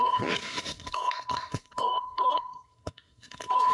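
Walkie-talkie key beeps as its buttons are pressed to change the channel: five short beeps all of one pitch, two of them close together near the middle, with clicks from the button presses and the radio being handled.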